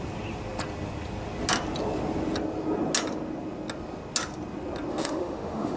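Sharp metal clicks of a screwdriver and slip-joint pliers working the cap and retaining clip off a riding mower's front wheel spindle. There are about six clicks, irregularly spaced, with the loudest near the end.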